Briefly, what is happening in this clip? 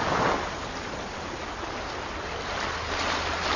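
Ocean surf sound: a rushing hiss that swells and recedes in several surges.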